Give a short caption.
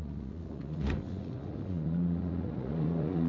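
A 2017 Porsche 911 Carrera S's twin-turbo flat-six, fitted with Fabspeed high-flow downpipes and a tune, running under way.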